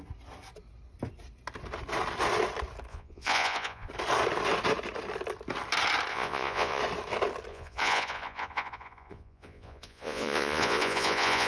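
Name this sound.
rocks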